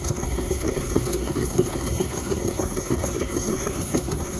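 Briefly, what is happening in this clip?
KitchenAid stand mixer running steadily on medium speed, its wire balloon whisk beating egg whites in the steel bowl.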